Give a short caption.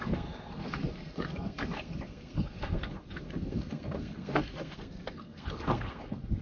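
Wind buffeting the microphone over a small boat rocking at anchor in a swell, with water slapping the hull in irregular knocks.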